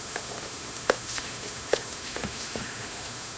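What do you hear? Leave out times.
Bacon frying in a pot, the fat crackling and popping in irregular sharp snaps over a low sizzle.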